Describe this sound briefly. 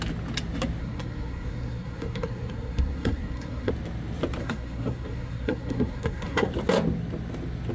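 Hand tool turning out the bolts of a camper's entry-door latch: scattered small metallic clicks and knocks.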